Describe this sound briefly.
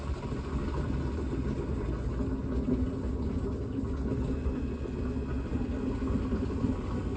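Water streaming from a PVC pipe onto the aluminium mesh screen of a rain-barrel lid and splashing into the barrel: a steady rush, with the motorized ball valve open to refill the barrel.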